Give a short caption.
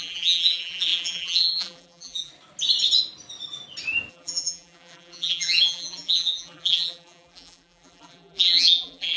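Canaries chirping and calling: repeated runs of rapid, buzzy high cheeps.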